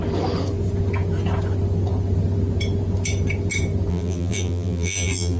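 A few light metal clicks and ticks in the second half as the steel blade is taken out of a bronze low-angle block plane and handled. The clicks sit over a faint steady low hum.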